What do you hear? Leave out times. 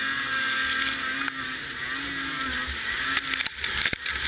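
Racing snowmobile engine heard from on board, its pitch rising and falling again and again as the throttle is worked. Sharp knocks come through several times as the sled hits bumps.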